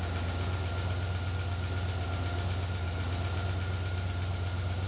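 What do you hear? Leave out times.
Turbocharged 5.3-litre LS V8 idling on its first run after a rebuild.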